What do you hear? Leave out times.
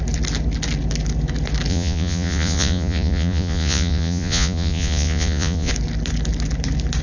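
Budgerigars cracking and husking seed in a hand: a steady stream of small, irregular crisp clicks and crackles from their beaks. A low steady hum runs underneath.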